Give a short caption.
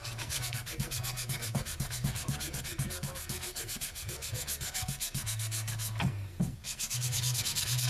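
Sandpaper rubbed by hand in rapid back-and-forth strokes over a guitar headstock, sanding away the old finish on the headstock face. The scraping runs on with several brief pauses.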